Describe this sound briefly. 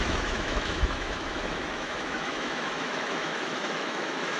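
Rock slide.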